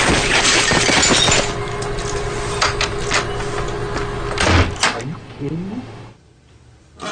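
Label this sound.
running water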